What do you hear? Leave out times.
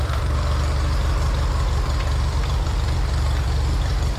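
Ferguson TED20 tractor's four-cylinder engine idling steadily.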